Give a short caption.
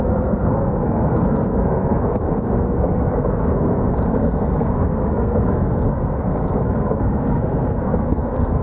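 Deep, steady rumble of a huge rockfall, a mass of rock and debris cascading down a steep cliff face after a controlled demolition blast.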